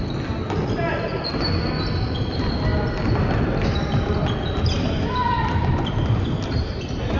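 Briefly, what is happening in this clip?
A basketball bouncing on a hardwood court during play, with players and spectators calling out indistinctly, all echoing in a large hall.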